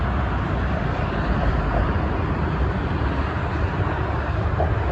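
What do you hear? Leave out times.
Steady multi-lane expressway traffic: tyre and engine noise of cars and trucks passing.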